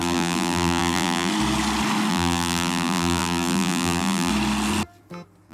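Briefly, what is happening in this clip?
MD 500-series light helicopter hovering.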